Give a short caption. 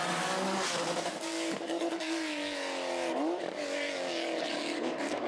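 Historic rally car engines at full throttle, the note climbing through the gears and dropping at each change.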